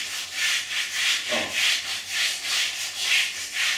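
Diamond file in a Toko Edge Tuner Pro stroked back and forth along a ski's steel side edge, about three rasping strokes a second, sharpening the edge.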